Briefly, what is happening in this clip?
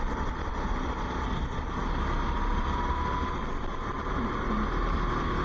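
Racing go-kart engine at speed, its pitch climbing along the straights and falling as it slows for corners.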